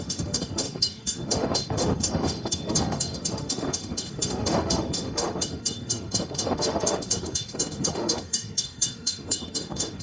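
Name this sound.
crossing bell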